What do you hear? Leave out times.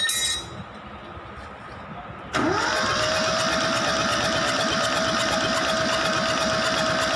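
Starter motor cranking a Kubota D950 three-cylinder diesel engine.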